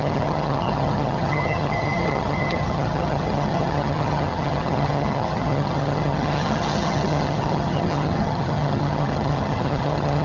Port Wentworth, GA, USA - Georgia Welcome Center
The parking lot of a Georgia welcome center/rest stop. Cars, trucks, birds, and people can all be heard.
[Tascam Dr-100mkiii, on-board uni mics]